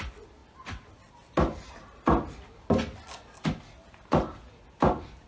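Long wooden pestle pounding leafy greens in a carved wooden mortar: a steady rhythm of dull thuds, about three every two seconds, the first few strokes lighter.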